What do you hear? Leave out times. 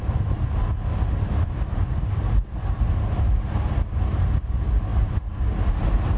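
Car travelling at highway speed: a steady low rumble of road and wind noise, broken by a few short dips.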